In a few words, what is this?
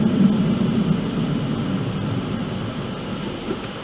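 car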